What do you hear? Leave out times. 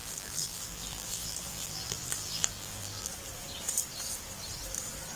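Fallow deer walking through leafy undergrowth: soft rustling footsteps with a few sharper snaps, over a low rumble and faint bird chirps.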